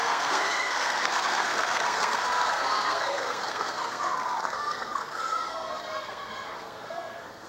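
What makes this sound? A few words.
tennis rally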